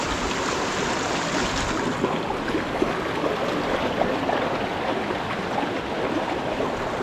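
Stream water running steadily: a dense, even rushing noise.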